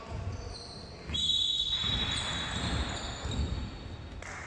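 Basketball game play in a gym: a ball bouncing on the court with sneakers squeaking, the loudest squeak about one and a half seconds in.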